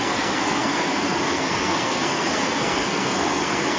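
Fast-flowing floodwater rushing through a street, a steady, unbroken rush of water.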